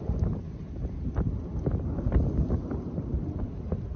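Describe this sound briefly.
Gusting wind buffeting the microphone.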